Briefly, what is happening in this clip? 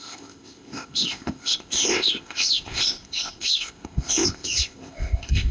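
Small birds chirping off and on, mixed with soft rustling and tapping of hands working dough on a cloth.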